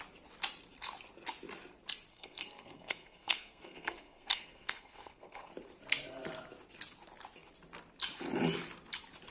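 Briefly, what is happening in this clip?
Close-miked mouth sounds of eating rice and chicken curry by hand: chewing with many short, wet lip smacks and mouth clicks, a few of them louder.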